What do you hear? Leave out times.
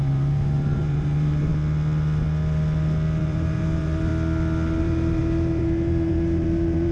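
40 hp Mariner outboard motor running steadily under way.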